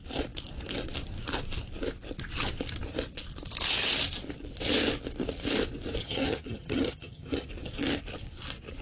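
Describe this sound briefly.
Close-miked eating of shrimp curry, fried tempeh and petai beans: steady chewing and crunching mixed with scraping.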